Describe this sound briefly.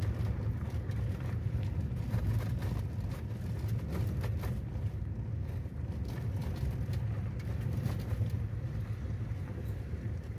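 Car driving on a gravel road, heard from inside the cabin: a steady low rumble of engine and tyres on loose gravel, with occasional light ticks.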